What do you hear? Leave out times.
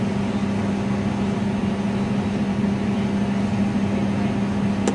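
Steady electrical hum and running noise inside a Class 345 electric train, with the train's drone unchanging throughout.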